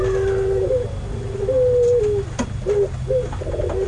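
Young Iraqi puter dove (a domestic ringneck-type dove) cooing: a run of low, pitched coos, each stepping between two notes, with a single sharp click about two and a half seconds in.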